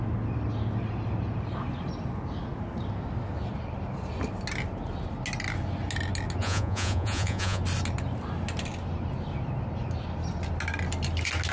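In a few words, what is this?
spray can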